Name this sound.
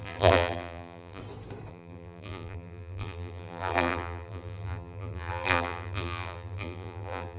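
cooking pan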